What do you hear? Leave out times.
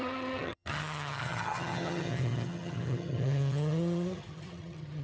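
Rally cars on a tarmac special stage at full throttle, their engines revving hard with the pitch repeatedly climbing and dropping as each car approaches and passes.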